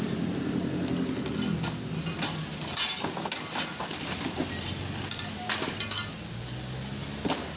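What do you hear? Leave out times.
Metal window frames, grilles and wooden boards being dragged, dropped and tossed onto a debris pile during demolition of a makeshift stall.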